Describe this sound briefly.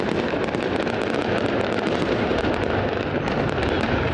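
Fireworks display going off in a steady, dense run of bangs with no pause.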